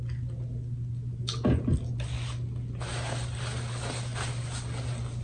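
Two heavy knocks about one and a half seconds in as the glass mug is set down on the table. Then a paper napkin crinkles and rustles for a couple of seconds as it is unfolded and wiped across the mouth, over a steady low electrical hum.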